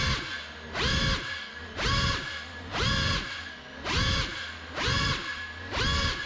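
Geprc CineLog 35 FPV quadcopter's brushless motors revving up and back down about once a second, a rising whine that holds briefly and then falls, over and over as the throttle is pumped.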